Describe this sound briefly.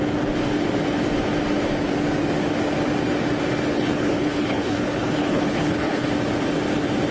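Crane truck's Cummins ISX diesel engine running steadily while the hydraulics of the Altec telescopic crane lower the boom. One steady humming tone sits over the engine noise.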